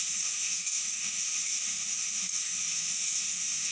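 Sliced onions frying in hot oil in a kadai: a steady sizzle while they are stirred with a metal spatula.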